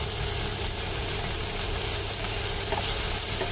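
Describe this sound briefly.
Chicken pieces and garlic sizzling in hot oil in a nonstick frying pan, stirred and turned with a silicone spatula that scrapes and taps against the pan many times.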